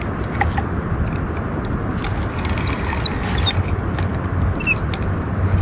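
A spinning rod and reel being handled while a fish bites: faint scattered clicks and small squeaks over a low steady rumble of wind and water. Near the end comes a sharper, louder click-squeak as the rod is swept up to set the hook.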